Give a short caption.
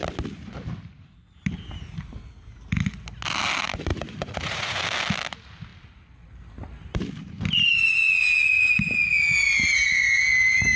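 Aerial fireworks: a series of sharp booms from shell launches and bursts.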